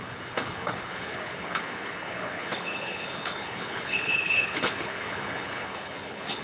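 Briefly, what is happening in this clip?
Stainless steel tube frame of a pipe salon chair being handled during assembly: sharp metallic clanks and knocks.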